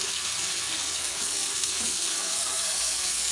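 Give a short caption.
Chopped onions, tomato purée and green chillies sizzling steadily in hot oil in a non-stick frying pan, stirred with a plastic slotted spatula.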